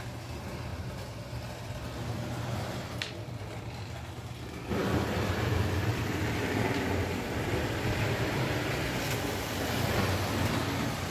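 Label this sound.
model train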